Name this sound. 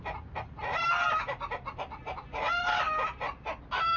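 chicken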